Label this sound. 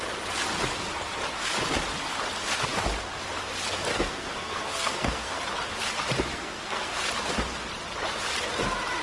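swimming splashes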